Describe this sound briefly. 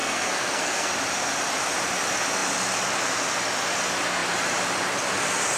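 Electric model trains running on the layout's track: a steady, even noise with a faint low hum.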